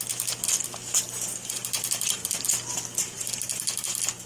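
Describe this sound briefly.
Rapid, irregular clicking and ticking of a cage water bottle's metal sipper tube as a kinkajou licks and drinks from it.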